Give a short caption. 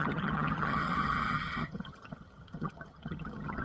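Scuba diver breathing through a regulator underwater.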